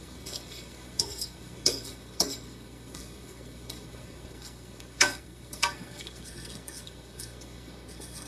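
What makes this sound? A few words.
fork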